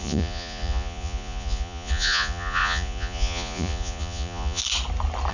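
Light handling sounds, a few sharp clicks and small scrapes, as gold mica powder is added to clear epoxy resin and stirred in, over a steady low hum.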